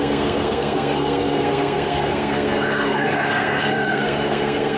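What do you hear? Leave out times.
Milking machine's engine-driven vacuum pump running steadily, a constant even hum with no change in speed.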